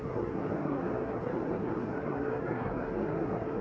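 Freefall wind rushing over the microphone during a tandem skydive: a loud, steady rush of low noise with no break.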